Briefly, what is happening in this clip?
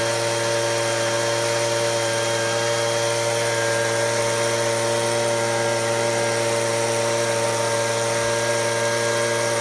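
Handheld two-stroke gas leaf blower running steadily at speed.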